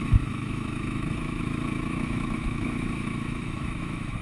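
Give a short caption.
SWM 300RS enduro motorcycle's single-cylinder four-stroke engine running at low speed over rough ground, opened up briefly a few times. Sharp knocks and clatter from the bike jolting over the track come in now and then.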